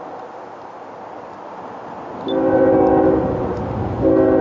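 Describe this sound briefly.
Union Pacific diesel locomotive's air horn sounding a chord in a series of blasts as the train approaches from a distance.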